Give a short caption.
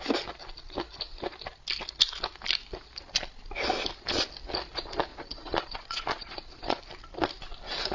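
Close-miked chewing of cold-dressed tilapia fish skin rolls, a dense run of crisp crunching and crackling bites that goes on without a break.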